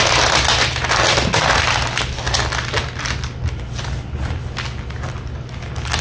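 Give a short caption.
Sheets of butcher paper crinkling and rustling in irregular bursts as they are laid over iron-on vinyl and smoothed flat by hand before heat pressing.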